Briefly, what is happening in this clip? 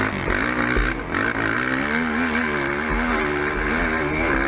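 Sport quad (ATV) engine heard from onboard, revving up and falling back again and again as it accelerates, shifts and brakes around a dirt motocross track, with a low buffeting rumble underneath.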